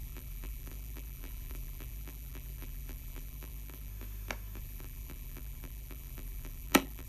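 ITC Research spirit box radio sweeping the AM band in reverse: steady static and hum chopped into rapid ticks several times a second as it jumps from station to station. Two sharp, loud clicks come near the end.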